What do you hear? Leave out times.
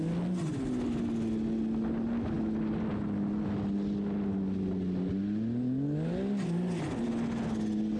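Turbocharged Yamaha Sidewinder snowmobile's three-cylinder four-stroke engine running under load as the sled pulls away.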